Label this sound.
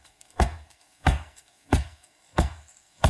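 wood chopping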